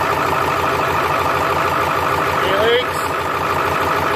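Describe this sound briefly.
Ford 7.3L Power Stroke V8 turbo-diesel cold start.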